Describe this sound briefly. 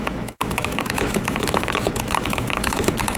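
Typing sound test on a Yunzii IF98 full-size gasket-mounted mechanical keyboard with PBT keycaps, its case stuffed with a t-shirt and its stabilizers clipped, sanded and relubed: a steady stream of key clacks with faster, louder runs of typing.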